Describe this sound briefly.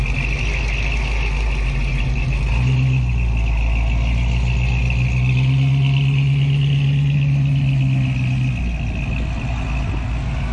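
Hot rod and street rod engines running as the cars drive slowly past at low speed, a steady low rumble.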